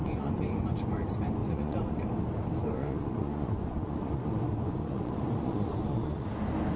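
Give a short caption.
Steady road noise inside a moving car at highway speed: a low, even rumble of engine and tyres.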